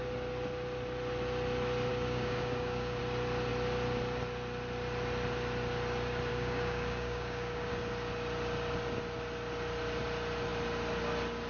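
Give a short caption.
Tow boat's engine running steadily at skiing speed, with the rush of water and wind around the moving boat.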